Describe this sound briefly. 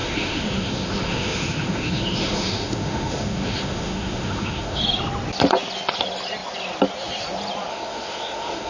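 Outdoor field ambience: small birds chirping over a low background hum.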